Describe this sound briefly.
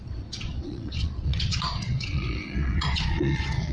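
Fried prawn crackers (bánh phồng tôm) being bitten and chewed: a run of irregular sharp crunches.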